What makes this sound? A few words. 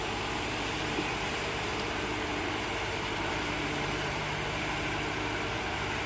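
track machine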